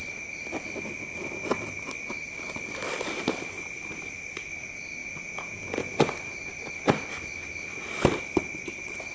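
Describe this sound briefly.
Packing tape on a cardboard parcel being slit with a knife, with scattered scrapes, taps and knocks as the parcel is handled and turned on a wooden floor. A steady high-pitched tone runs behind it.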